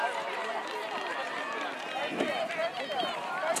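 Overlapping, distant shouts and calls from spectators and young players at a soccer match, none of them close to the microphone.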